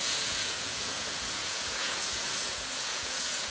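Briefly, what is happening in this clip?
KOKORO high-pressure washer blasting a narrow jet of water from a zero-degree nozzle onto brick pavers, making a steady hiss.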